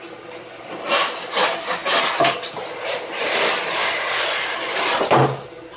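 Corrugated cardboard shipping carton being opened by hand: flaps scraping and rustling, with a few sharp knocks, the loudest about five seconds in.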